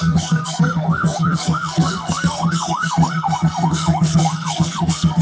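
Lion dance percussion: a drum beaten fast with cymbals clashing on each beat, over a wailing tone that rises and falls about three times a second.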